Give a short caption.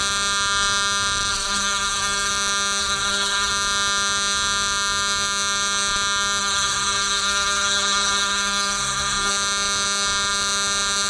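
TIG welding arc burning on aluminum plate, a steady electric buzz with a bright hiss over it, running without a break.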